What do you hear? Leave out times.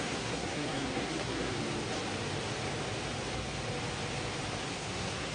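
Steady, even rushing noise of processing machinery and running water on a fishing vessel's fish-processing deck.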